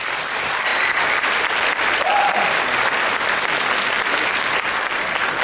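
Concert audience applauding, starting all at once and holding steady.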